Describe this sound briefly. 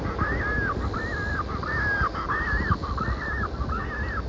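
A crow cawing about a dozen times in quick succession.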